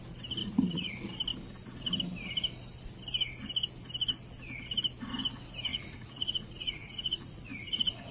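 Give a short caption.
Night insect chorus of crickets. A steady, high, pulsing trill runs throughout.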